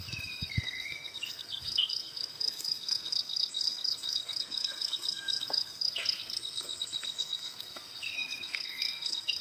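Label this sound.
cricket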